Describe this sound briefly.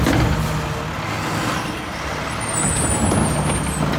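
Mack garbage truck with a Curotto-Can automated arm running at the curb as the arm lifts and empties carts.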